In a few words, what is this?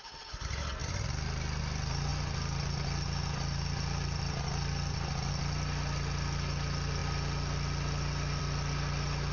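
mower engine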